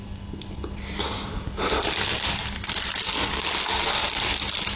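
Paper wrapper around a burger crinkling and rustling as it is handled, in irregular bursts that begin a little over a second in and fill most of the rest.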